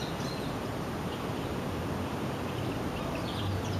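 Steady background hiss with a few faint, brief bird chirps near the start and again about three and a half seconds in.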